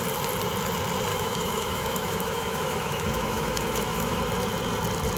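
Battered dried-pollack fillets frying in oil on a seasoned iron griddle: a steady sizzle, with the even rush of the gas burner heating it underneath.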